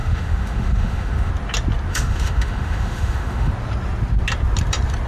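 Long-handled socket wrench turning wheel bolts into an alloy wheel: scattered metallic clicks and clinks, often in pairs and bunched about four and a half seconds in, over a steady low rumble.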